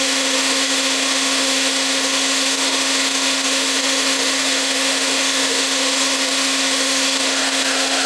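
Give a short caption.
Countertop blender running continuously, grinding whole wheat grain into wholemeal flour in its glass jug. The motor gives a steady whir with a constant hum underneath, and the level stays even throughout.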